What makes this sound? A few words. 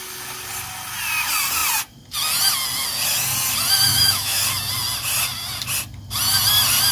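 RC excavator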